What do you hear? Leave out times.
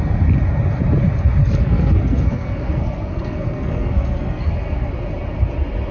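A transit bus running.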